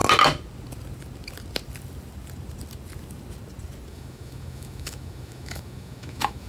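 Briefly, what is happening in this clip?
Slime being stretched and pulled apart by hand, giving irregular crackling and sharp popping snaps as air pockets burst and the slime tears.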